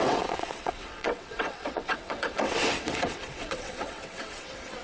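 Scattered light clicks and taps of a tool and gloved hand working at the factory radio's Phillips mounting screws in the minivan's plastic dash. The clicks come irregularly, a dozen or so over a few seconds, and die away in the last second or so.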